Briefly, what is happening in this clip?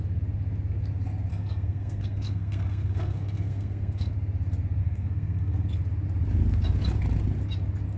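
Pet drinking fountain running: a steady low pump hum under trickling water, with short, high chirps from Bengalese finches scattered throughout.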